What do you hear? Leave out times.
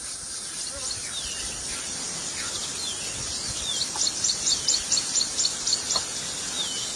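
Insects chirping in repeated trains of rapid high pulses, with short falling bird chirps scattered between them. A low rumble.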